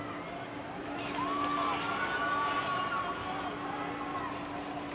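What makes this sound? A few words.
shouting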